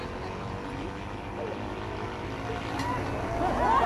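A motor engine running steadily in the background, with a single sharp click about three seconds in.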